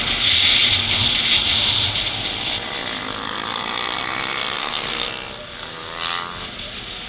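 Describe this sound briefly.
Onboard sound of a motorcycle on a track.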